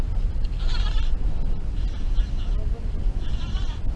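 Wind buffeting the microphone as a steady low rumble, with three short hissing sounds: about a second in, at about two seconds and near the end.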